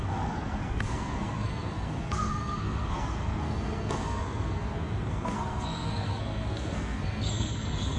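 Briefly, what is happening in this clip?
Pickleball paddles hitting a plastic ball, many sharp clicks scattered irregularly from this and neighbouring courts, echoing in a large hall over a steady low hum and background chatter.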